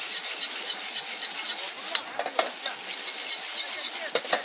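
Fried rice sizzling in a hot wok while a metal ladle scrapes and tosses it, with a steady hiss and quick scraping ticks. The ladle knocks sharply against the wok a few times, loudest around the middle and near the end.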